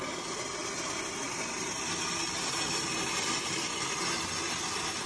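A click as the French Vanilla button is pressed on a self-serve coffee machine. The machine then runs with a loud, steady whirring as it mixes and dispenses French vanilla coffee into a paper cup.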